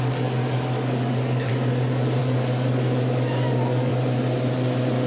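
A steady low hum throughout, with a RagaMuffin kitten giving a faint, short, high mew about three seconds in.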